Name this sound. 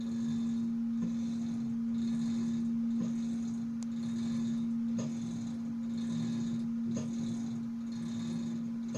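church bell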